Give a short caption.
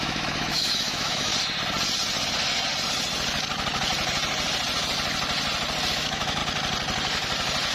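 Engine-driven circular sawmill cutting lengthwise through a log.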